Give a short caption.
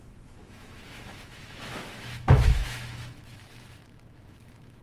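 Film sound-design stinger.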